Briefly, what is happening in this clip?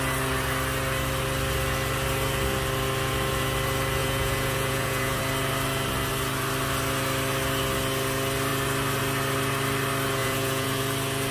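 Brush cutter engine driving a belt-and-pulley high-pressure power sprayer pump, running fast and steady.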